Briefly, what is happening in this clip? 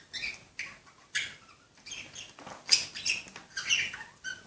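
Pet budgerigars chirping and chattering in many short, high calls, some sliding in pitch, with brief pauses between them.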